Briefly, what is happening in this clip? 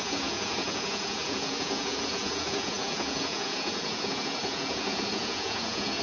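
Large metal lathe turning a 1.4301 (304) stainless steel shaft, the carbide tool taking a cut along it: a steady mechanical whir and hiss with a faint high whine, unchanging throughout.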